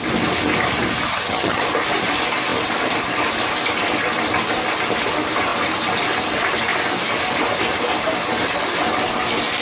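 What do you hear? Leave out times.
Water running steadily into a bathtub: a constant gushing hiss.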